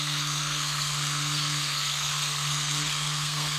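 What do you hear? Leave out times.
Electric angle grinder with a twisted-knot steel wire cup brush starting up and running steadily as it scours rust off a steel angle iron, the wire brush hissing against the metal.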